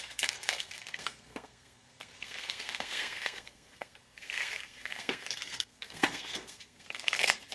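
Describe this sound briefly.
Clear plastic sealing bags crinkling and rustling as homemade granola is scooped into them, the clusters crunching and rattling, in irregular bursts of handling noise.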